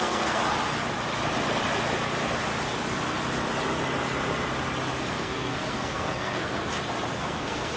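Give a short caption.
Storm-driven surf washing over a flooded beach, with wind on the microphone.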